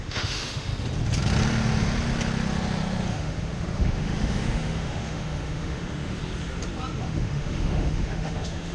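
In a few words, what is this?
motorcycle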